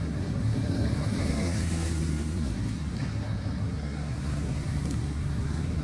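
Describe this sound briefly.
Motorcade vehicles, a police motorcycle and a police SUV, driving past on a city street over a steady low engine drone.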